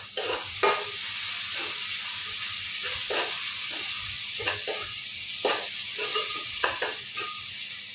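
Food frying in oil in a pan with a steady sizzle, while a spatula stirs and scrapes against the pan repeatedly, about every half second.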